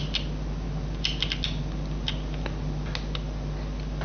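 Panasonic GH5's rear control dial and buttons clicking under a thumb as menus are scrolled. There is a quick run of small clicks just over a second in, then single clicks spaced apart.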